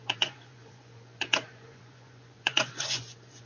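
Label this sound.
computer mouse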